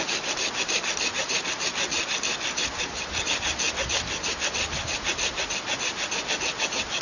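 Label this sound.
wood scraping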